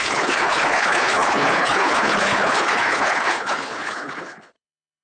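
Audience applauding after a talk. The clapping starts at once, holds steady, then cuts off abruptly about four and a half seconds in.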